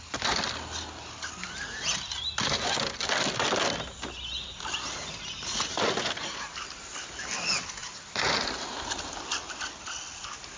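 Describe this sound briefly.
A 1/10-scale RC short course truck jumping off ramps and landing, over and over.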